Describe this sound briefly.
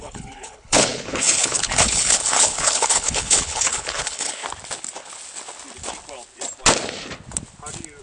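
AR-15-type rifle (Rock River Arms LAR-15, 5.56 mm) being cleared after a misfeed: a quick clatter of metal clicks.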